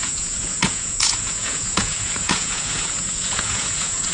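Bolo knife chopping freshly dug cassava roots off the stem: four sharp chops at uneven intervals in the first two and a half seconds, over a steady high insect buzz.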